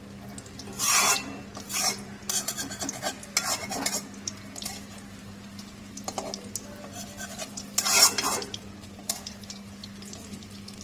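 Battered chicken leg pieces frying in a pan, with a utensil scraping and clattering against the pan in several short strokes. The loudest strokes come about a second in and again about eight seconds in. A steady low hum runs underneath.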